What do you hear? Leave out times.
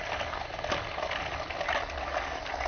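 Battery-powered TrackMaster toy train running along plastic track, pulling its trucks. Its motor and wheels make a steady crackly whir and rattle, with scattered small clicks.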